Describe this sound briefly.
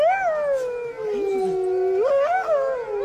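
A wolf and a dog howling.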